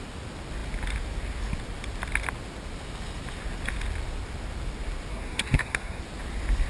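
A low steady rumble with a few short sharp clicks and knocks from a small inflatable boat as fishing gear is handled, two clicks close together about five and a half seconds in.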